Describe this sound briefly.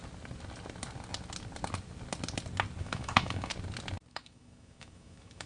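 First-generation Apple Pencil tip tapping and scraping on an iPad Pro's glass screen during sketching, in faint, irregular clicks.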